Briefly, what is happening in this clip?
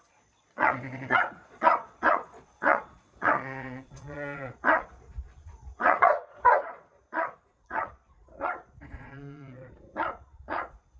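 A dog barking in quick runs of short barks, with a few longer sheep bleats among them.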